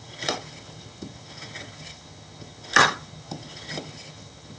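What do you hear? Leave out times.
A knife slicing thin slices off a solid bubble bar on a wooden cutting board: single crisp cuts at irregular intervals, about a dozen.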